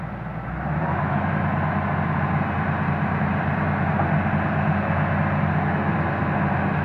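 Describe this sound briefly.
Hitachi Zaxis 210LC excavator's diesel engine running steadily.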